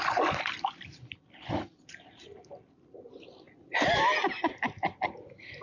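Water splashing as a hooked bass thrashes at the surface while being pulled in to the kayak. There is a loud splash at the start, then a quick flurry of splashes about three and a half seconds in.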